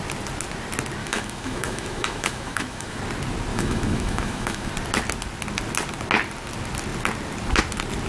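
Wood campfire of scrap boards and logs crackling: about a dozen irregular sharp pops and snaps over a faint hiss of burning, the loudest snap near the end.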